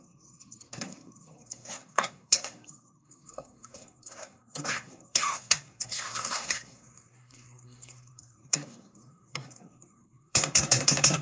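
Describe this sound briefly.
Spiced chicken pieces being stirred and turned in oil in a stainless steel pot: repeated clinks and knocks against the metal with rustling scrapes.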